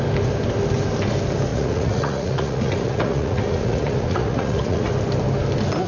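Chopped onion and garlic sizzling in oil in a frying pan while a wooden spatula stirs and scrapes them, with scattered light clicks of the spatula on the pan over a steady low hum.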